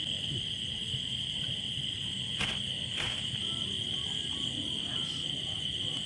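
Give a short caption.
Night chorus of crickets: a steady, high, continuous trill.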